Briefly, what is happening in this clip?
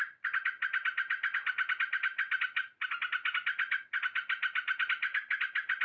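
Yellow-vented bulbul calling agitatedly, which the title presents as a female calling a male.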